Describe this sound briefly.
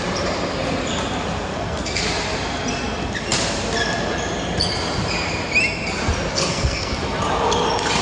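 Badminton being played indoors: sharp racket hits on shuttlecocks and brief squeaks of court shoes on the floor, over general chatter of players.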